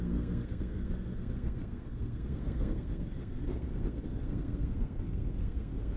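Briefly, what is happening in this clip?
BMW R1250 GS boxer-twin engine pulling hard under way, its pitch rising in several sweeps and dropping back between gear changes, over a steady rush of wind and road noise.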